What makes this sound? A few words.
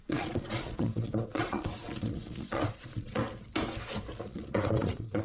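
stirring spoon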